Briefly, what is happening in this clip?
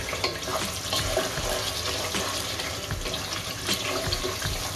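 Beef curry simmering in oil in a pot, bubbling and sizzling with many small pops. Later on a spatula stirs through the meat.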